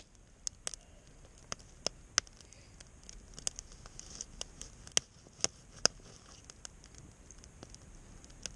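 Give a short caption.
Wood campfire crackling, with irregular sharp pops and snaps scattered through.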